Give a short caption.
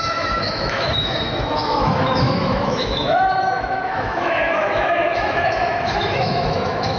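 Basketball game in a large echoing gym: a ball bouncing on the hardwood court amid indistinct shouts and chatter from players and spectators.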